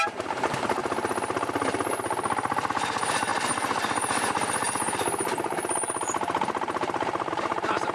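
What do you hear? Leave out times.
Railway section car (speeder) running along the track: a small engine's fast, pulsing beat with steel wheels on rail.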